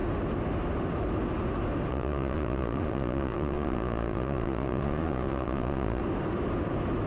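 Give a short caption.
Steady, loud in-flight drone inside a KC-135 Stratotanker's boom operator's pod: jet engine and rushing airflow noise with a constant hum, unchanging throughout.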